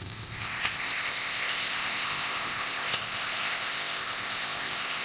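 Boiled corn kernels spooned into hot oil with frying onions, sizzling hard; the sizzle swells over the first second as the wet corn goes in, then holds steady. A few light clinks of the spoon come through it.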